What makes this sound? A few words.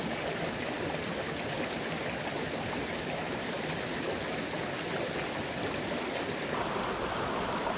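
stream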